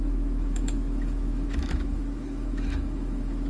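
A handful of scattered, irregular computer keyboard keystrokes, a few each second, over a steady low electrical hum.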